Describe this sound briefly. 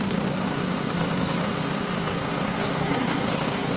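Husqvarna 1830HV snow blower's 414 cc single-cylinder engine running loud just after a cold electric start on full choke.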